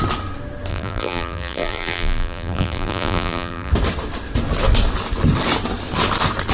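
Stainless-steel mixer-grinder jar clinking and knocking as it is handled and set down, with a couple of sharp knocks about one and one and a half seconds in. Plastic packaging then rustles inside the cardboard box.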